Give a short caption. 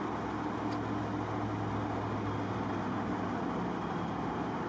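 Steady highway traffic noise, an even rush of tyres with faint engine hum from passing vehicles rising and fading.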